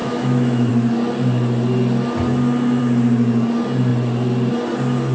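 1979 Goblin Housemaid GL888 upright vacuum cleaner running, its motor humming steadily as it is pushed back and forth over carpet.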